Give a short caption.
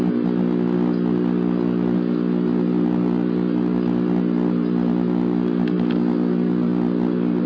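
Steady electrical hum with evenly spaced overtones that never changes in pitch or level, picked up by the nest-box camera's audio.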